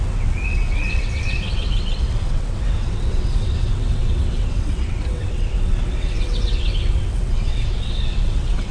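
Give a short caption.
Wild songbirds calling in woodland.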